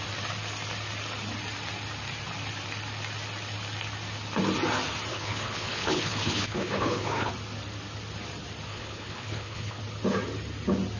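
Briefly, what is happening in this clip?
Garlic chicken pieces sizzling steadily in a nonstick frying pan, with a spatula scraping and stirring through them in several bouts.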